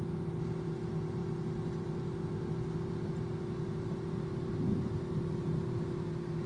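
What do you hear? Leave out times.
John Deere S670i combine harvester's diesel engine running steadily while harvesting rice.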